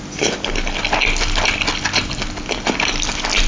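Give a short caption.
Close-miked chewing of flat noodles.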